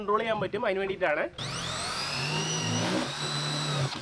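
An electric drill starts about one and a half seconds in, its whine rising in pitch and then running steady as it drills into a metal motor-mount bracket.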